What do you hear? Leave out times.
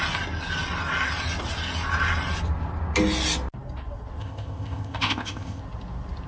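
A metal spoon stirring thick tomato and pepper sauce in a stainless steel pot.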